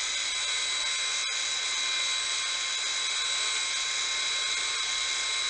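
DeWalt 20V cordless drill running steadily at speed, spinning a drill bit wrapped in 600-grit wet/dry paper inside a brake master cylinder bore to polish it to a smooth finish for new seals. It is a steady whine that cuts off right at the end.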